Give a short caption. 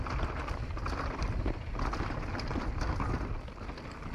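Wind rushing over the microphone of a downhill mountain bike on a fast trail descent, with tyres running over dirt and gravel and the bike clattering over bumps in many short rattles.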